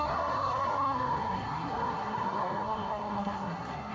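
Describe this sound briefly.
Fire truck siren winding down: one long tone that falls slowly and steadily in pitch.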